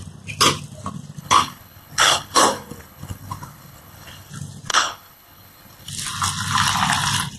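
Metal spatula stirring and scraping chopped elephant foot yam leaves around a metal wok, in a series of short scrapes. There is a sharp clink of the spatula on the pan about four and a half seconds in, then a longer hissing scrape near the end.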